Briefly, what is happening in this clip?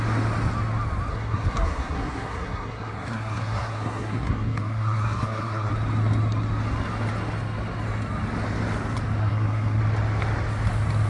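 Steady low motor hum with a fainter wavering whine above it.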